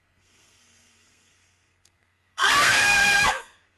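A woman's high-pitched scream, about a second long and loud enough to distort, its pitch climbing at the start and then held.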